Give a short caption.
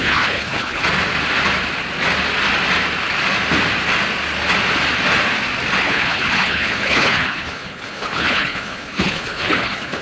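Meatball packaging line with a multihead weigher above a vertical form-fill-seal bagging machine, running.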